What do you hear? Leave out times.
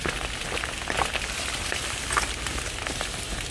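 Raindrops ticking one by one at an irregular pace, some sharper and louder than others, over a low steady rumble.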